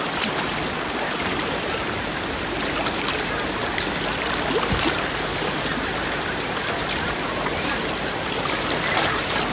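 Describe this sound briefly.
Lakeside ambience: a steady wash of water lapping against the shore, with faint voices of people in the distance.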